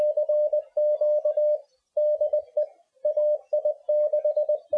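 Morse code sent as a single steady tone, keyed on and off in short and long elements and grouped like letters and words, with brief pauses between the groups.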